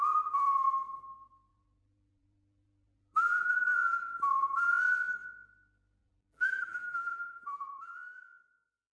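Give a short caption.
A person whistling a tune in four phrases with short pauses between them; the notes step up and down within a narrow range.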